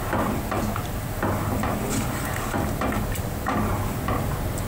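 A pot of milk and soaked rice cooking on the stove: soft, irregular ticks and taps, about two a second, over a faint steady low hum.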